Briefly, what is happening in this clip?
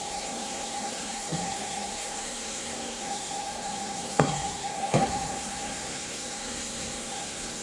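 Electric HVLP turbine paint sprayer running steadily while spraying polyurethane varnish: a constant whine over an airy hiss. A few short knocks.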